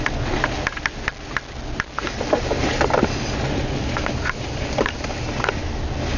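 Train wheels clicking irregularly over rail joints and switches, over a steady low rumble, heard through a car window.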